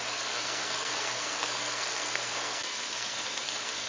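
Fried baigan (eggplant), eddo and shrimp sizzling steadily in a nonstick wok as the sauce cooks down uncovered.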